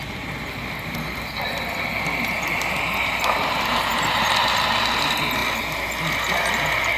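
HO-scale model of a Southern Pacific cab-forward steam locomotive and its tender running along the track, a steady hiss with faint ticks that grows louder about one and a half seconds in as the engine passes close by.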